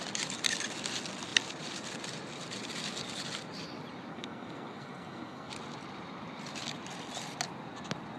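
A few small clicks and crinkles of a burger being handled in a paper food tray, over a steady background hiss of outdoor ambience.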